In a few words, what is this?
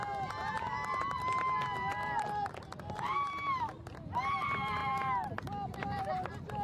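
crowd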